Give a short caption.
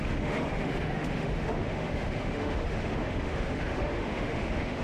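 Off-road vehicle running along a rough dirt trail: a steady rush of wind buffeting the microphone over the engine noise, with small rattles and knocks from the bumpy ground.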